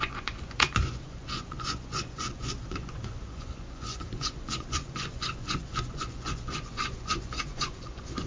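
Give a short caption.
Threads of a metal flashlight tube and collar being screwed together by hand, making a fast run of faint, even clicks and scrapes, with a couple of louder knocks as the parts are handled.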